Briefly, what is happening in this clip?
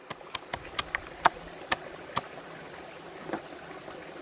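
Sharp, irregular knocks and taps of food being prepared by hand, ending with a pestle pounding red chilies and garlic in a mortar, over a steady background hiss.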